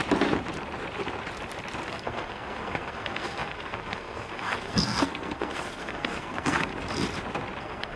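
Steady rain falling, with a few light taps and clinks as small metal-capped spice bottles are handled in a canvas pouch.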